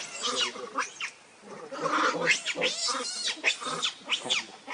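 Baby macaque crying: a run of short, high-pitched squeals, with a brief pause about one and a half seconds in.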